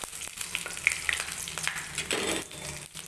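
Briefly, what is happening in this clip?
Whole spices sizzling in hot oil in a steel kadai, with a steel ladle clicking and scraping against the pan.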